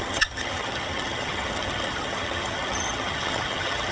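Steady, distant rumble of a VL11 electric locomotive pair approaching with a freight train, mixed with wind on the microphone. A single sharp click about half a second in is the loudest sound.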